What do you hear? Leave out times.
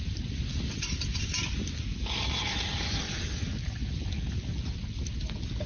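Wood campfire crackling, with scattered sharp pops.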